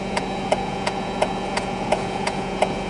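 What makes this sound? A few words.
turn signal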